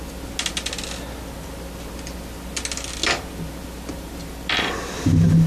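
Small metal parts of an XLR cable connector clicking and clinking as it is taken apart by hand, in three short bursts of rapid clicks. Near the end come a few low, dull knocks from handling.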